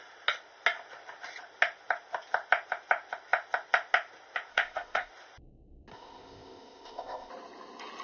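Kitchen knife chopping fresh baby bella mushrooms on a wooden cutting board: a few scattered strikes, then a fast, even run of about five strokes a second. The chopping stops about two-thirds of the way in, leaving a steady hiss.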